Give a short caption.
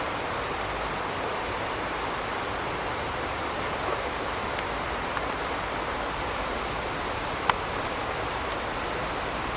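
Steady rushing of a shallow river flowing over stones.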